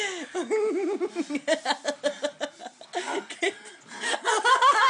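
People laughing and giggling in repeated bursts, with a lull past the middle and the loudest laughter near the end.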